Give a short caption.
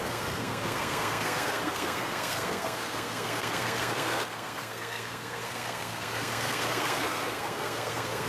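Wind buffeting the microphone over small waves washing against the shore.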